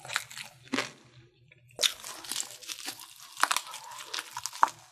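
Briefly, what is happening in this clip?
Crunching and chewing of crispy Korean fried chicken, bite after bite, with many sharp crackles from the fried batter.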